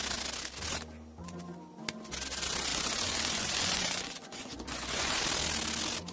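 Felt-tip marker scribbling back and forth on thin cereal-box cardboard: a dry rubbing hiss in runs of a second or two, with short pauses between strokes.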